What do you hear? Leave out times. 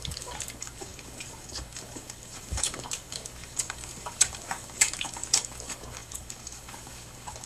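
Three-week-old Standard Schnauzer puppies nursing: wet sucking and smacking clicks scattered irregularly throughout, with a few brief squeaky sounds.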